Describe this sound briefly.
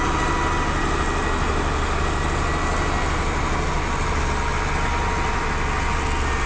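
Diesel engine of a Volvo BM 4400 wheel loader running steadily.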